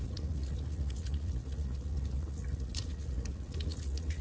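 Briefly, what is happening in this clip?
Wood fire burning in a fireplace: a steady low rumble of flame with scattered sharp crackles and pops from the burning split logs.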